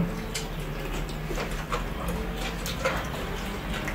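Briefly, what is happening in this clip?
People eating rice and stew by hand: soft, scattered wet chewing and lip-smacking clicks over a low steady hum.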